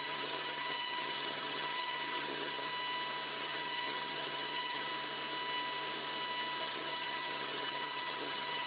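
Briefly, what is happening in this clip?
Laser engraver marking stainless steel.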